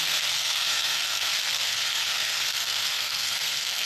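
Chopped red onion frying in hot oil with a red chilli and garlic paste in a kadai: a steady sizzle.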